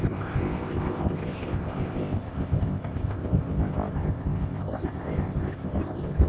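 Steady wind buffeting on the microphone of a moving vehicle, with a low rumble of engine and road noise underneath.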